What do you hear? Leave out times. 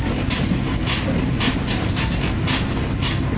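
Diesel railcar running along the line: a steady low rumble with a rapid, uneven series of clicks from the wheels passing over rail joints.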